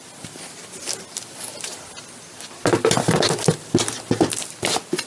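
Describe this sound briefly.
Handling noise from a fabric cover on a treadle sewing machine: a few scattered soft knocks.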